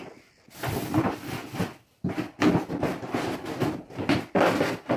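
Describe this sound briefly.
Rustling and crinkling of a pasted non-woven wallpaper strip as it is unrolled and pressed by hand onto the wall, in irregular stretches, with scattered clicks and knocks of handling.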